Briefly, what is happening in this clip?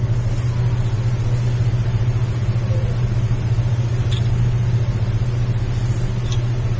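Steady low hum, with a few faint clicks scattered through it.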